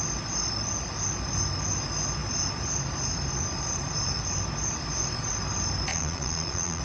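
Crickets chirping, a steady high pulsing trill, over a faint low background rumble.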